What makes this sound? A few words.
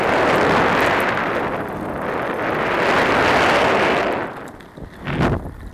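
wind noise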